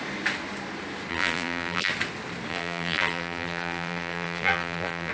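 About six separate sharp metallic clinks and knocks as metal parts or tools are handled, the loudest two about two and three seconds in.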